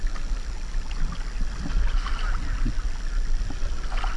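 Water lapping gently around a kayak on a slow river, over a steady low rumble, with a few small ticks.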